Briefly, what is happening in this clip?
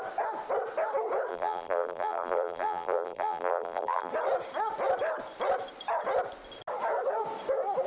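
Several hunting hounds barking and baying nonstop at the foot of a tree, their calls overlapping in a continuous chorus: the tree bark that tells the hunter the bobcat is treed.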